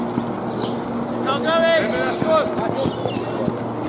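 Open-air ambience at a cricket ground: birds chirping, a distant wordless shout about one and a half seconds in, then a scatter of sharp, irregular clicks in the second half.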